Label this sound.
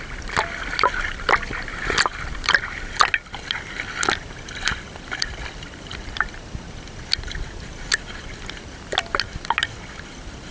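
water splash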